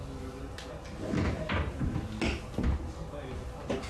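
Four sharp knocks between about one and three seconds in, over faint low voices in a small room.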